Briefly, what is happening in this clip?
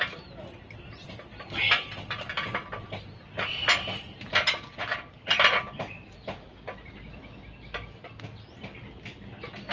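Steel rebar being bent by hand into tie-beam stirrups with a bending tool: irregular metal clinks and knocks of the bar against the tool, some coming in quick clusters.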